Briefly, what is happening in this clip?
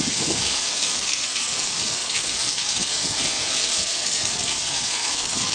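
Heavy downpour in a supercell downburst: a dense, even hiss of rain.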